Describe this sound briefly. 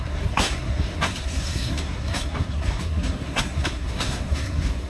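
Local passenger train running, heard from an open carriage window.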